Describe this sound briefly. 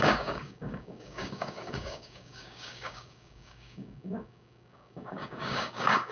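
A knife blade slitting packing tape on a cardboard mailer box, with scratchy cutting and rustling of the box in the hand.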